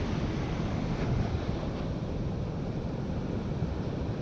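Waves crashing on the beach in a steady wash of surf, with wind buffeting the microphone.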